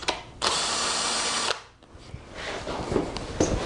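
A power drill with a socket spinning out an engine's main bearing cap bolt, which runs for about a second after a few metal clicks as the socket is set on the bolt. The bolt is being backed out after torquing so the cap can be lifted to read the Plastigage. Light metallic handling noises follow.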